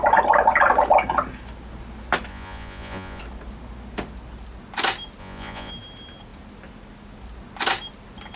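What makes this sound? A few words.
camera shutter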